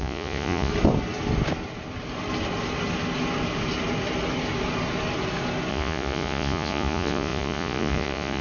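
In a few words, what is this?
running water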